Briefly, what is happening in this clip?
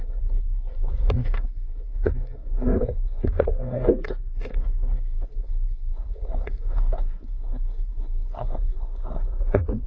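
Underwater audio from a speargun-mounted camera: a steady low rumble of water moving past the housing, with irregular clicks and knocks from the gear throughout.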